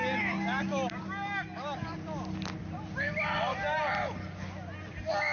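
Young players and spectators shouting and calling out over each other during a youth rugby match, with the loudest, highest call near the end. A steady low hum sits underneath and fades about halfway through.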